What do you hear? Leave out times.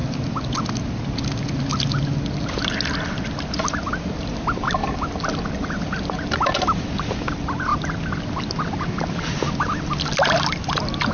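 A small group of ducklings swimming close by, giving many short soft calls.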